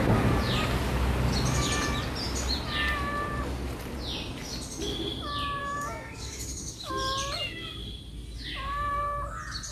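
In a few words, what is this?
kitten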